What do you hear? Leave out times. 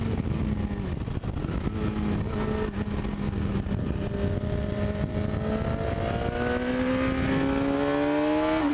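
Suzuki GSX-R K6 sportbike's inline-four engine at speed on track, its pitch climbing under acceleration and falling when the throttle comes off, with a few sharp drops. Wind rushes over the microphone throughout.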